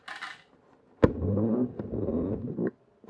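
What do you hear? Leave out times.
Jigsaw-style toy track tiles and small plastic toy parts being handled and set down on a wooden floor.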